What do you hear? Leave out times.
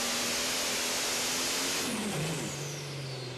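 Turbocharged diesel pulling tractor running at full throttle under load, its pitch wavering.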